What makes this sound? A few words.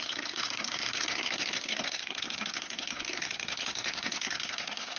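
V-twin engine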